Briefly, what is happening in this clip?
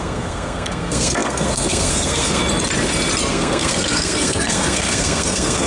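Fire trucks' engines running steadily in the street.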